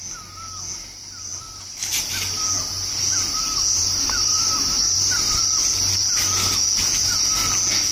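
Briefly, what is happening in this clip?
Rural outdoor ambience.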